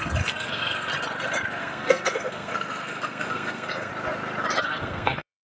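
Motorcycle engine running as it is ridden, with clothing rubbing against the microphone. The sound cuts off abruptly just before the end.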